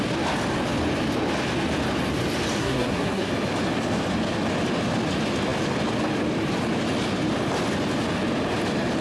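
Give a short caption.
Freight train of tank wagons approaching and passing close by.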